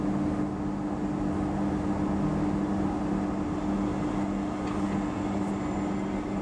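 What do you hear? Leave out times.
Inside a Queensland Rail electric suburban train running along the track: a steady rumble of wheels on rail over a constant low hum.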